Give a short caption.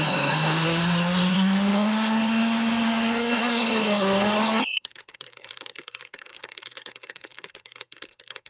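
Duramax diesel V8 in a lifted mud truck revving hard under load in deep mud, its pitch rising and falling as the throttle is worked.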